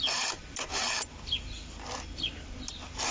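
Chainsaw chain being sharpened by hand with a round file in a file guide: several short rasping file strokes across the cutter teeth, a quick run of them, a pause of about two seconds, then more near the end. The chain is being touched up after it dulled by striking the ground.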